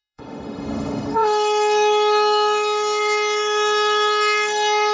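Train rolling noise starts suddenly about half a second in. About a second later a train horn sounds and holds one long steady note through the rest.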